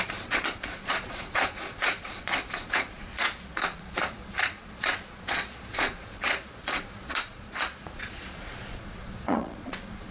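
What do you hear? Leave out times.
A hand-turned spice mill grinding over a dish of vegetables.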